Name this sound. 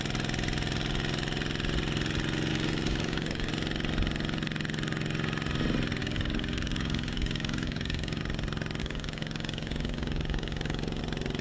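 walking tractor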